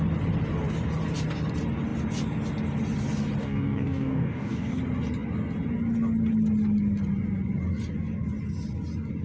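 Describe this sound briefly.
GAZelle Next minibus engine running under way with tyre and road noise, heard inside the passenger cabin.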